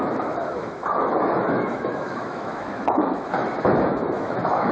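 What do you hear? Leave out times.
Bowling alley noise: balls rolling down the lanes and pins being struck, with about six sharp crashes spread through a continuous rumbling din.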